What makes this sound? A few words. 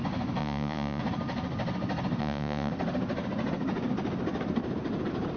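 steam train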